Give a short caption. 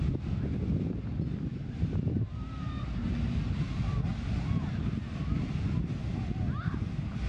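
Outdoor showground ambience: wind buffeting the microphone in a steady low rumble, with indistinct distant voices.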